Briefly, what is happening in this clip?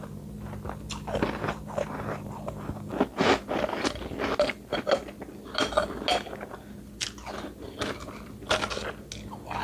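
Shaved ice being bitten and chewed close to the microphone.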